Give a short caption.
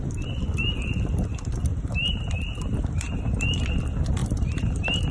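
Wood fire burning in a steel fire pit, with frequent sharp crackles and pops.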